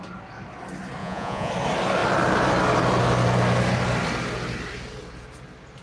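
A motor vehicle passing by on the road: its tyre and engine noise swell to a peak about three seconds in and fade away again.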